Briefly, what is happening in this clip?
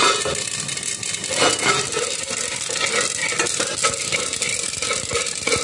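Flaxseeds crackling and popping as they dry-roast in a pan, with a spatula scraping and stirring through them. The crackle is the sign that the seeds are roasting.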